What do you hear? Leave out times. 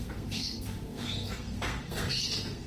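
Metal baking tray being slid out of a small electric oven over its wire rack, giving a series of short, high-pitched scraping squeaks and light clicks.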